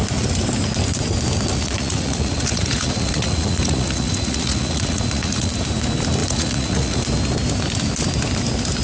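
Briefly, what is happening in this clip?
Fire crackling: scattered sharp pops and snaps over a steady low rumble.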